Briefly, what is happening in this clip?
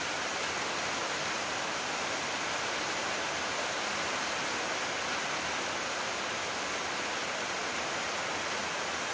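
Heavy rain falling steadily on garden trees and plants: a dense, even hiss with no lulls.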